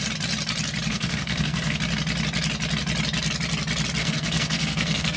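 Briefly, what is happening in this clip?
Open-header V8 of a hot-rod Ford Pinto wagon drag car, heard from inside the cabin as the car creeps forward in drive.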